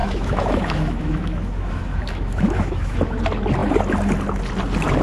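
Water splashing and dripping around a kayak moving on the sea, with scattered small knocks and clicks against the hull over a low steady hum.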